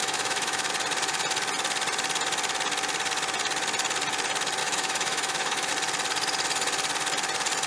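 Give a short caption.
A small machine running with a steady whirr and a constant hum.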